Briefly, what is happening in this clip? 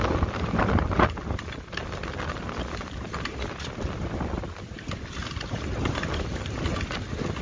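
Storm-force wind gusts buffeting the microphone, a heavy low rumble that swells and eases with each gust.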